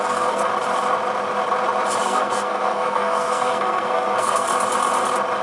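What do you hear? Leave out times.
A small electric power tool's motor running at a steady speed.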